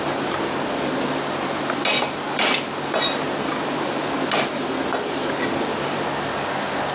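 Five sharp, irregularly spaced knocks of a hard kitchen implement striking a hard surface, the loudest three close together, over a steady background hum.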